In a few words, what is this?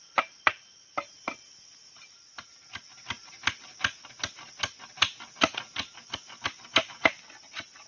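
machete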